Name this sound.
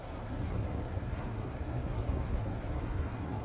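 car engine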